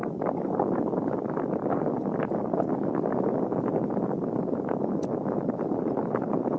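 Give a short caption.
Steady car-cabin rumble and road noise from a car's interior, picked up by a phone on a video call, with faint small ticks over it.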